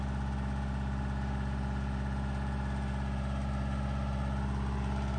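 1994 Kubota L4200 tractor's diesel engine running steadily, with a backhoe attached.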